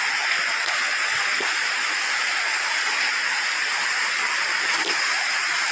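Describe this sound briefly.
Night rainforest ambience: a steady rush of running water under a continuous high-pitched insect chorus.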